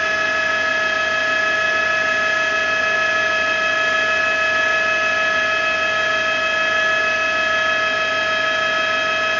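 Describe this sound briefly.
Steady machine whine of a helicopter heard from on board: several held tones over an even hiss, unchanging throughout.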